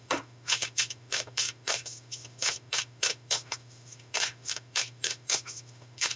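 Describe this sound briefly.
A tarot deck being shuffled by hand.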